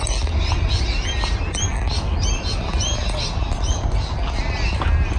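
Small birds chirping in a park, many short rising-and-falling high calls repeating several times a second, over a steady low rumble.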